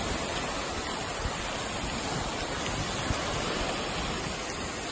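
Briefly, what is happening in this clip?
Wind buffeting the microphone in gusts over the steady rush of rough surf breaking on the shore.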